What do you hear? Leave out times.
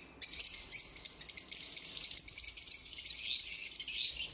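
A cageful of lovebirds chattering: a dense, continuous stream of high-pitched chirps and squeaks from many birds at once.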